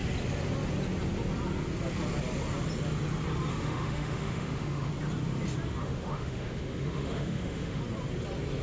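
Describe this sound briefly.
Street traffic with motor scooter engines running close by, a steady low drone.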